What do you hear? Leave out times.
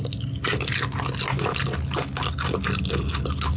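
Someone eating spicy sauced shellfish.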